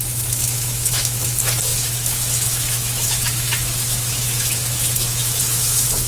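Leftover mashed-potato patty frying in hot oil in a cast-iron skillet: a steady sizzle with scattered pops and crackles, over a low steady hum.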